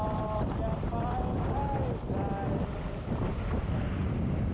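Wind buffeting the microphone of a helmet camera on a moving small scooter, over the low, steady rumble of the ride. A few short pitched tones, like a voice, sound in the first three seconds.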